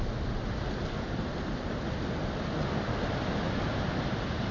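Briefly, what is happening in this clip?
Ocean waves breaking against a stepped seawall and surf washing in, a steady rushing roar that swells louder several times as waves hit, with wind buffeting the microphone.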